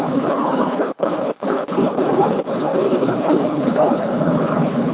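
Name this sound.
room noise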